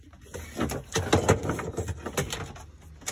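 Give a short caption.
Irregular clicks, knocks and rustling as a wiring harness is handled and pushed into place inside a jet ski hull.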